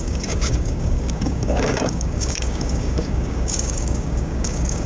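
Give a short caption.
Steady rumble of wind and rushing water against a kayak hull on choppy, fast-flowing water, with a few sharp clicks and light rattles from gear on the boat.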